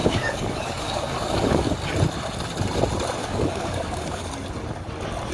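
Water splashing and churning in irregular bursts as a large animal thrashes at the surface, taking fish scraps thrown in from the cleaning station.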